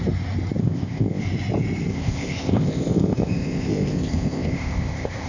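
Dodge Charger's engine idling with a steady low hum, under an uneven low rumble of wind on the microphone.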